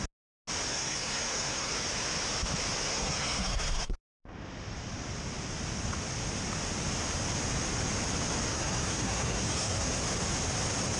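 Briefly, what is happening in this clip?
Steady rushing of a mountain waterfall and white-water stream close by, mixed with wind on the microphone.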